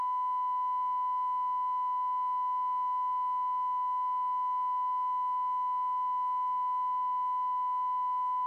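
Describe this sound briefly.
BBC1's post-closedown line-up tone: a steady, unbroken 1 kHz tone over a black screen, the sign that the channel has closed for the night while its transmitter is still on air.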